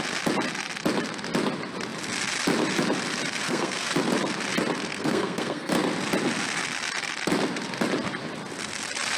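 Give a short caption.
Fireworks display: a dense, unbroken barrage of loud bangs from bursting shells, many overlapping one another.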